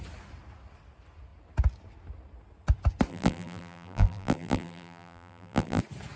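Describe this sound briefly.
Aerial firework shells bursting in an irregular barrage of sharp bangs, some single and some in rapid clusters.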